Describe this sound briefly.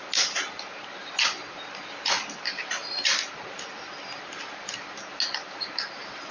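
Plastic display bezel of a Dell Latitude E6410 being pried off the screen assembly by hand: many irregular sharp clicks and snaps as its clips let go, with handling taps on the panel and frame.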